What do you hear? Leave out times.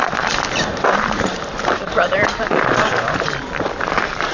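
Footsteps on a loose, rocky mountain trail, irregular steps with stones shifting underfoot, and voices now and then in the background.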